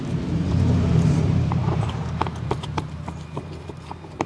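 Hand screwdriver backing a carry-handle mounting screw out of a plastic kayak hull: scattered small clicks and taps of metal on plastic, over a low steady hum that swells about a second in and fades near the end.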